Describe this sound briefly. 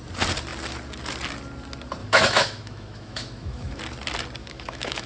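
Clear plastic bag rustling and crinkling as it is handled around a takeout box, in irregular bursts.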